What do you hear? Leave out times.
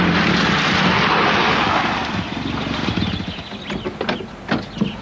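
Vintage car driving up and slowing.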